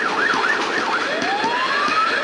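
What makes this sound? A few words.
siren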